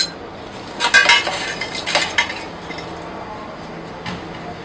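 Metal spoon and scoop clinking against topping containers: a sharp clink at the start, rattling clusters about one and two seconds in, and a single light tap near the end.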